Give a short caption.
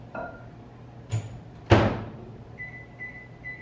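Microwave oven being started.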